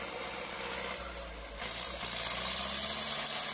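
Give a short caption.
Zetor 10245 tractor's turbocharged diesel engine running under throttle.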